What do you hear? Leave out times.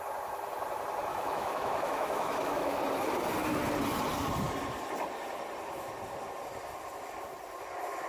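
A Class 170 Turbostar diesel multiple unit passing through at speed.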